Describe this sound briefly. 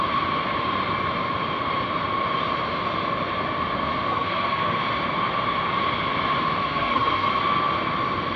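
B-52H Stratofortress bombers taxiing, their Pratt & Whitney TF33 turbofan engines giving a steady high whine over a rushing hiss.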